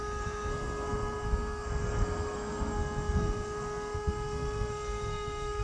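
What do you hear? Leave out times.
Electric inflation pump running steadily with a high, even motor hum as it pumps up an inflatable boat's tube, while low wind rumble buffets the microphone at times.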